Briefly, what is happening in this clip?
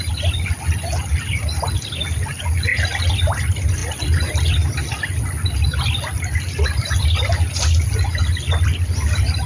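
Shallow stream water trickling and lapping, with many small splashes and drips over a steady low rumble.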